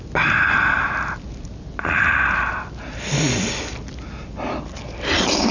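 A person eating: two breathy gasps about one second and two seconds in, then stir-fried instant noodles slurped into the mouth around three and five seconds in.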